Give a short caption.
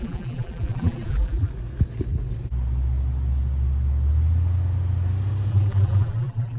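Jeep Cherokee XJ engines under way off-road.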